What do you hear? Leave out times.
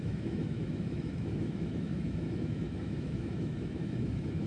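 Chinese-built container flat wagons of a freight train rolling past: a steady low rumble of wheels on rail, with no separate clanks or knocks.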